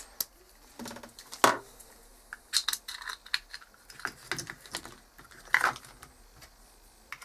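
Irregular plastic clicks and taps as a toy RC car's plastic chassis and battery compartment are handled on a tabletop, with a couple of louder knocks about two seconds in and near six seconds.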